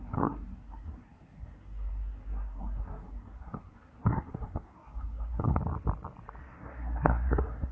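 Rumbling and irregular knocks and thumps on a handheld phone camera's microphone: handling noise as the phone is moved and panned. The low rumble swells and fades, with a few louder knocks, one about four seconds in and a cluster near the end.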